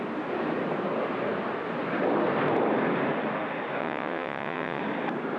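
Jet engines of a departing Boeing 737-800 at takeoff thrust as it climbs away: a dense, steady engine noise that swells slightly around the middle and eases a little after.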